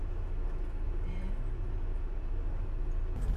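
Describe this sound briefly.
Steady low rumble of a coach bus's engine and running noise, heard from inside the passenger cabin as the bus drives onto a car ferry.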